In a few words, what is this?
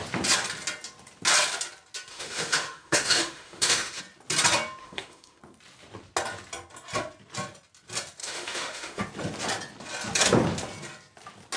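demolition tool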